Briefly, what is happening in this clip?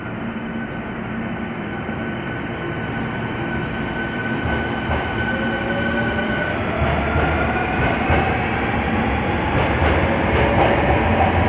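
Hankyu 1300 series electric train pulling out of an underground station. The motors' whine climbs in pitch as it accelerates.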